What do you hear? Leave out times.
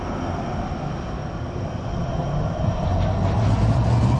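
Stadtbahn light-rail train running past on street track.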